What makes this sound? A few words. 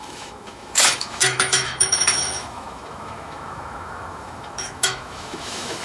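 rifle bolt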